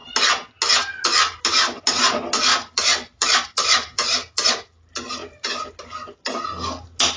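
Metal spatula scraping and stirring potato and spinach curry in a metal kadhai, an even run of strokes about two or three a second with a short pause in the middle.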